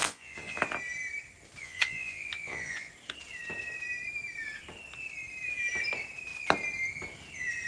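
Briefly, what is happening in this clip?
Sharp clicks and knocks.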